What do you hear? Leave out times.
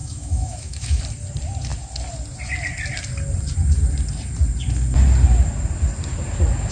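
Rustling and handling noise as someone moves through grass and leaves.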